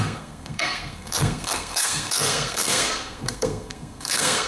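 DeWalt XR cordless impact driver running in short bursts of hammering, screwing a threaded steel cam lock pin into a pre-drilled hole in particleboard.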